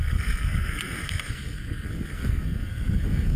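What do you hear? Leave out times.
Wind buffeting the microphone in a heavy, gusting rumble, over the rushing hiss of water and spray off a Class 40 racing sailboat's hull moving fast through the sea, with a few sharp knocks.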